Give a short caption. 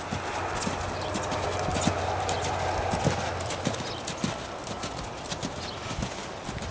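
Clydesdale mare's hoofbeats on arena sand as she canters under a rider: a quick, uneven run of soft thuds and clicks.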